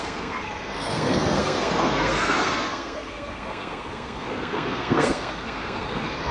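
Small waves breaking and washing up on a sandy Black Sea beach, swelling and ebbing every few seconds, with a short sharp knock near the end.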